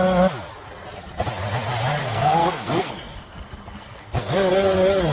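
Echo CS-3510 two-stroke chainsaw at full throttle, dropping to idle about half a second in and blipped up and down a few times, then opened back up to full throttle about four seconds in.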